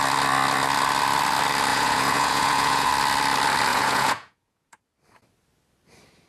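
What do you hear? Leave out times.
DeWalt XR quarter-inch hex impact driver hammering continuously as it drives a large bolt into a log through a 24 mm impact socket, struggling under the heavy load.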